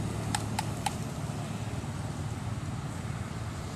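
Steady low engine hum, with three short, high chirps in quick succession about half a second in.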